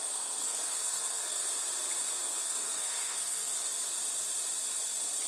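Steady high hiss of room tone with no other sounds.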